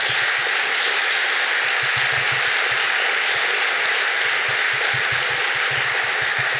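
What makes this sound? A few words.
applause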